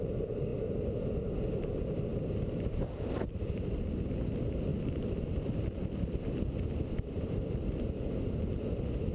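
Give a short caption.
Steady rushing road noise from riding fast down an asphalt road on a longboard: wheels rolling on the pavement and wind on the microphone.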